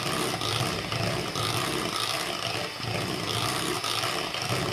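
Electric hand mixer running steadily, its beaters whisking thick cake batter.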